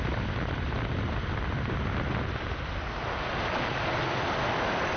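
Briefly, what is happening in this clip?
Wind rushing over an action camera's microphone together with the low rumble of a drift trike's wheels rolling fast down wet asphalt, continuous and loud, easing briefly a few times.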